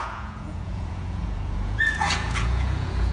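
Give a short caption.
A dog barking.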